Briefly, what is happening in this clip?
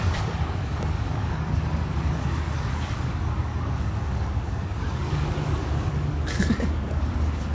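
Street traffic.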